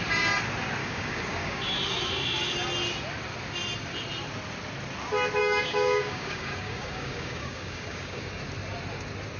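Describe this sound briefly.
Slow, dense road traffic with car horns honking again and again in short blasts.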